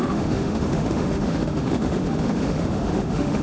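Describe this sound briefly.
Steady low rumble inside a Boeing 737-800 cabin over the wing as the airliner taxis, its CFM56-7B engines running at taxi thrust.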